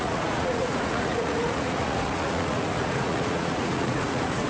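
Heavy tropical downpour: a steady, loud hiss of rain pouring onto a flooded road.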